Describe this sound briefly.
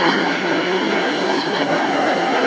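Airbus A321-200 jet engines making a steady roar as the airliner passes low overhead with its gear down on final approach and flies away, with a faint high engine whine over the roar.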